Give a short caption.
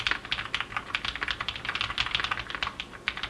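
Steady, rapid typing on a Daji Seis Cinco 65% mechanical keyboard built with Greetech Brown tactile switches on an aluminium plate, foam in the case, and GMK Dracula keycaps, with a few brief pauses.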